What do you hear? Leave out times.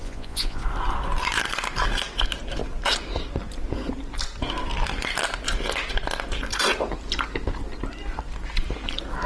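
Close-up chewing and crunching of a cooked crab, its shell and legs bitten and cracked apart, with repeated sharp cracks throughout.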